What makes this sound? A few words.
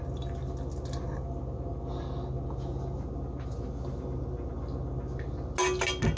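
liquid pouring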